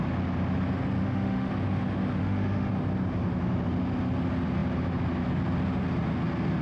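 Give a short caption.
Engines of several heavy off-road trucks running and revving under load as they churn through a deep mud pit, their overlapping notes shifting in pitch.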